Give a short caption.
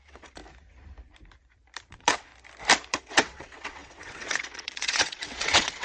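Cardboard box being opened by hand: scattered sharp snaps and scrapes as the tape is slit and the flaps are pulled.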